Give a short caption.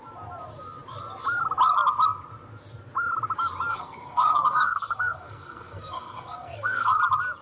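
Zebra dove (local perkutut) singing.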